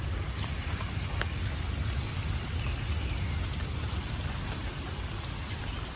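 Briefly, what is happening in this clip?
Light rain falling on tropical foliage and a paved path, a steady hiss with scattered individual drops ticking, over a low steady rumble.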